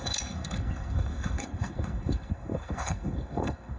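Clicks and knocks of a folding steel-framed camp table being handled and opened out, with one sharp click about a third of a second in and lighter scattered knocks after it.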